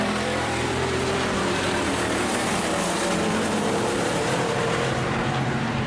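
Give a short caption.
A pack of hobby-class pickup trucks racing around an oval, several engines running hard at once. Their overlapping engine notes rise and fall in pitch as the trucks pass.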